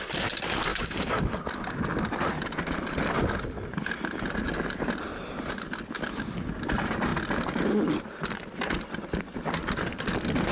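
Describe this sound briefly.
Mountain bike rattling and clattering down a rough dirt trail, with irregular knocks from the bike, tyres on the ground and rushing air.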